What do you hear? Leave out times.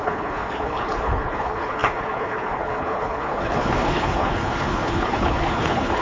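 Steady rumble of vehicles and machinery.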